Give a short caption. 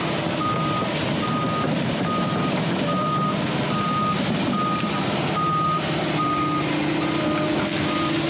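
Hyundai HX210AL excavator's diesel engine running steadily.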